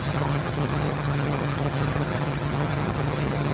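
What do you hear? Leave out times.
Honda CTX700N motorcycle's parallel-twin engine running steadily at highway speed, under a steady rush of wind and road noise on the bike-mounted camera.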